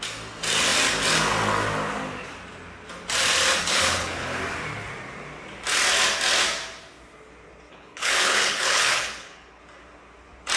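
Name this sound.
impact wrench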